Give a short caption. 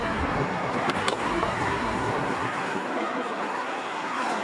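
Alstom Citadis tram pulling in and slowing to a stop, its electric drive whining in several high tones that fall in pitch as it brakes, over a steady rolling rumble.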